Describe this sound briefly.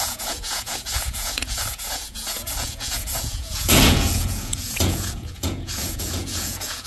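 Burlap sack being rubbed and scraped against a brick wall and gritty ground, an irregular scratchy rustling.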